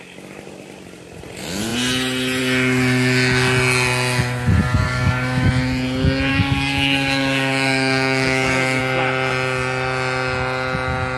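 Ultra Stik RC airplane's 33cc two-stroke gasoline engine opening up from a faint idle, its pitch rising quickly, then running steadily at high throttle for takeoff and climb-out, with a few sharp crackles partway through.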